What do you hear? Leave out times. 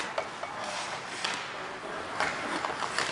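Ice hockey skate blades scraping and carving on rink ice in repeated swells, with a number of short sharp clacks on top.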